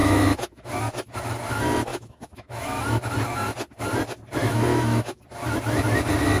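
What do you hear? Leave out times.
Domestic sewing machine stitching in stop-start bursts as the fabric is steered by hand for free-motion stitching.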